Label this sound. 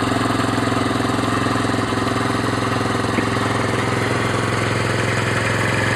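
motorcycle engine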